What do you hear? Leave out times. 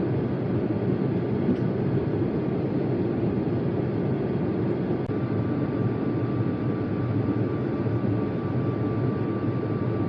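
Steady cabin noise of an Airbus A350 airliner during descent: the even rush of its engines and airflow heard from a window seat.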